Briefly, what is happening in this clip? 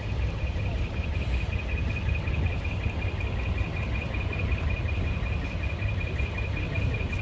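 Large truck engines idling in a steady low rumble, with a continuous high, finely pulsing buzz over it.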